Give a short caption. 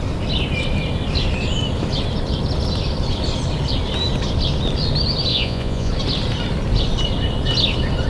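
Songbirds chirping and singing, several short calls and trills overlapping throughout, over a steady low background of outdoor noise.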